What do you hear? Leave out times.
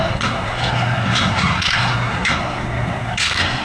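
John Deere 7280R tractor's six-cylinder diesel engine running steadily under ploughing load.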